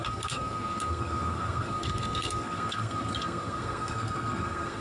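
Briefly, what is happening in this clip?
A cat eating dry kibble from a stainless steel bowl: irregular crunching and sharp clicks and clinks as the kibble and the cat knock against the metal.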